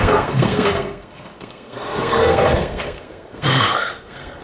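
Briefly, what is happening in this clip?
A man struggling out of his trousers: clothing rustling and feet scuffing on the floor in three loud bursts, the last as he drops onto a chair.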